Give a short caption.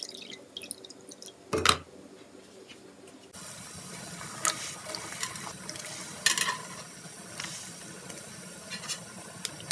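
Kitchen work sounds: water swishing and dripping as sliced rice cakes are rinsed by hand in a stainless bowl, with a few sharp clanks of stainless bowl and pot.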